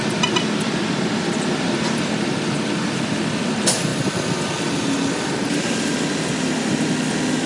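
Steady hum of city street traffic, an even rumble of vehicles with no distinct events, and one faint click about three and a half seconds in.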